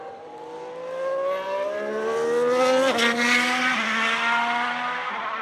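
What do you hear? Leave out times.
Ferrari SF71H Formula 1 car's 1.6-litre V6 turbo hybrid engine accelerating past.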